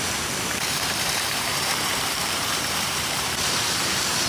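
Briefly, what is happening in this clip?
Steady outdoor noise.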